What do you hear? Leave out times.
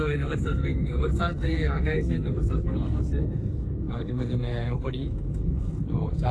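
Steady rumble of a car's engine and road noise heard inside the moving car, with people talking over it now and then.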